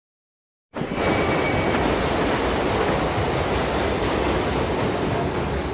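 Silence for about the first second, then the steady rumble of a train running on rails cuts in abruptly and holds, easing off slightly near the end.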